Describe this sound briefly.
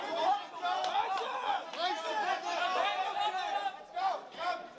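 Crowd of spectators talking and calling out over one another, many voices overlapping with no single clear speaker.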